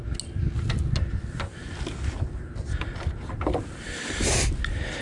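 Handling noise as solar-panel cable connectors are worked by hand: scattered small clicks and knocks over a low rumble, with one louder rustle about four seconds in.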